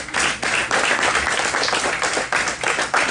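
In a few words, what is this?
applause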